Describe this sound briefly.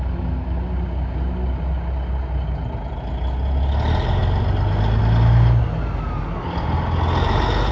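Diesel semi-truck engines pulling away and shifting up through the gears, the low exhaust note dropping and climbing again in steps.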